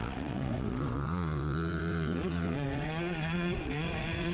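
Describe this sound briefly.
2022 Husqvarna TC 125's two-stroke single-cylinder engine revving under load as the motocross bike is ridden around the track. The pitch holds and eases off.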